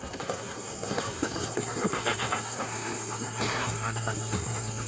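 Huskies panting, with crickets chirping steadily behind.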